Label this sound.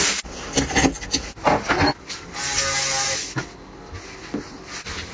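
spray gun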